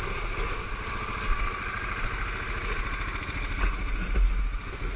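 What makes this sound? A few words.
ATV engine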